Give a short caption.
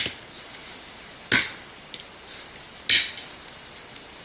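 Axe chopping into the trunk of a standing conifer to fell it.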